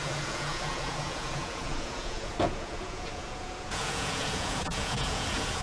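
Bambu Lab 3D printer running mid-print: a steady whir of cooling fans, with louder, uneven motor noise about one and a half seconds in and a sharp click just before the middle.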